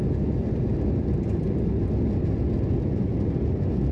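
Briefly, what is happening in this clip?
Steady aircraft cabin noise in flight: an even, loud low rush of engines and airflow that does not change.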